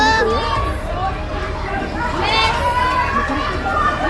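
Schoolchildren shouting and screaming over a steady din of children's voices, with shrill yells about a quarter second in and again at about two and a half seconds.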